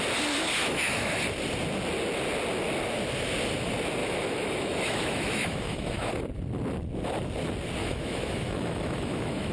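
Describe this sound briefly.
Loud, steady wind rush buffeting a helmet-mounted camera's microphone in skydiving freefall.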